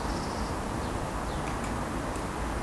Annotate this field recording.
woodpecker begins his work, the city, the country & me: february 8, 2012